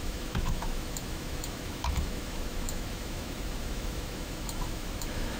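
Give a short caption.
Scattered faint clicks of computer keys and a mouse over near-silent room tone.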